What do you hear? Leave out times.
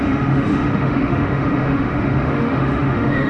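Warsaw Metro train standing at an underground platform with its doors open, its equipment humming steadily.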